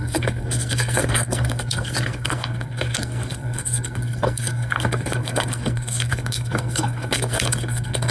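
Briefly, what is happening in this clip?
Photocards being slid into the pockets of plastic binder sleeves: faint crinkling of the plastic pages with scattered small clicks and rustles, over a steady low hum.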